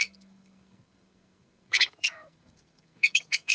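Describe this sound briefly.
Mouse squeaking.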